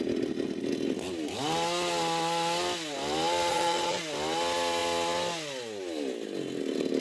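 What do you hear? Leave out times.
Chainsaw running hard in the branches of an Acacia mangium tree, revving up and down in bursts.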